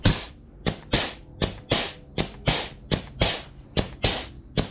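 Pneumatic grease gun cycling: a rapid, even series of short, sharp air pops, about three a second, as it pumps grease into the grease fitting of a zero-turn mower's front caster wheel.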